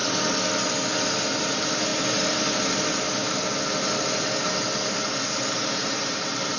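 Horizontal bandsaw mill sawing through a log: a loud, steady cutting noise with a strong high hiss over an even hum of the mill's motor.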